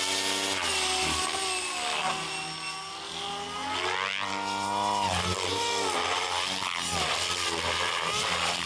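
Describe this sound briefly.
Goblin Raw 700 electric RC helicopter with an Xnova motor: rotor blades and motor running at a steady, even pitch while it lifts off and hovers.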